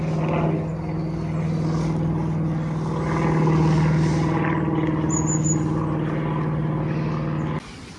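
A steady engine drone holding one low pitch, starting suddenly under half a second in and cutting off suddenly about seven and a half seconds in.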